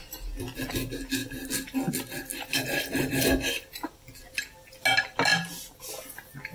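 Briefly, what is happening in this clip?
Cutlery scraping and clicking on a plate as meat is cut.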